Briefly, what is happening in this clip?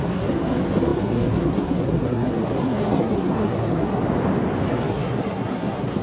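Atlantic surf washing onto a sandy beach: a steady rush of breaking waves that swells and eases.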